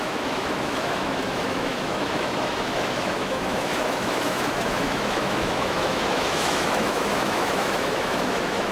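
Steady wash of surf and wind on the microphone, with a Yamaha jet sport boat's engine running faintly underneath as it motors through the inlet chop. A hiss of rushing water swells and fades about six and a half seconds in.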